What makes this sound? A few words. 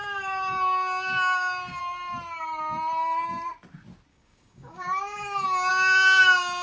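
cat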